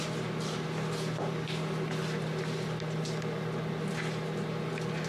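A steady low hum with a few faint clicks and rustles from handling the plastic wrapper as ground beef is squeezed out of its chub package into a frying pan.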